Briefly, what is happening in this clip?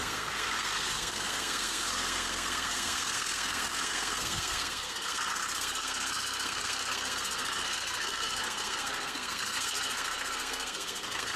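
Diesel engine of a small narrow-gauge train locomotive idling steadily, with a low, even hum.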